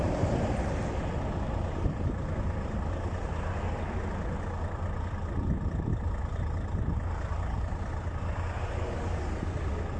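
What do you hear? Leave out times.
Highway traffic going past at speed: a steady low rumble that swells as several vehicles pass one after another.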